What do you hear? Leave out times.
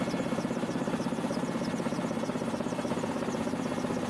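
Steady engine and rotor noise of a military helicopter in flight, heard from inside its cabin, with a fast even flutter and a constant whine.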